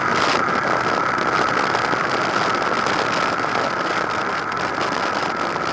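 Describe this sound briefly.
Honda VFR800 VTEC's V4 engine running under way with wind noise, heard from a camera on the bike.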